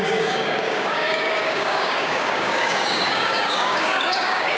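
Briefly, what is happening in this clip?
Basketball game in a gymnasium: continuous chatter and shouts from the crowd in the bleachers, echoing in the hall, with the ball bouncing on the hardwood court.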